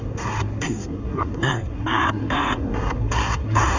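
A DIY spirit box built from a Ratakee radio, sweeping rapidly through stations. It gives choppy bursts of static, about three a second, broken by brief gaps and short clipped radio fragments.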